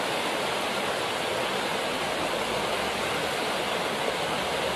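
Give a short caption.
Shallow stream flowing over a rocky bed: a steady, even rush of moving water.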